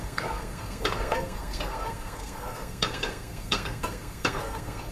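A spoon stirring milk in a metal pot, clicking and scraping against the pot's side and bottom. The clicks are faint and come about once or twice a second.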